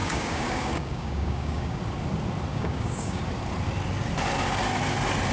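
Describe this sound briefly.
Car driving along a road, its engine and tyre noise heard from inside the cabin.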